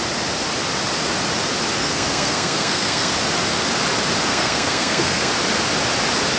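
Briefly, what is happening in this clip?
Wind blowing through forest treetops: a steady rushing hiss of moving leaves and branches.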